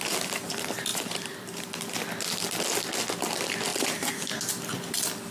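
A foil chip bag of hot Doritos crinkling in irregular rustles as hands go in and out of it for chips.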